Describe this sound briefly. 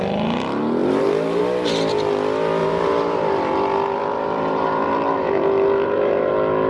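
Ford Mustang GT's 5.0 V8 revving hard in a burnout.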